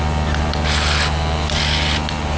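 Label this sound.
RC boat motor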